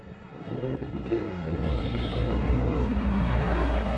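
A motor vehicle's engine running steadily, a deep rumble that grows louder from about one and a half seconds in as it comes close along the road.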